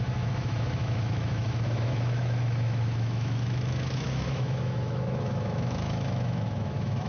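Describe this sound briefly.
ATV engine running steadily at low revs while the quad crawls through a deep muddy rut, with only small changes in engine speed.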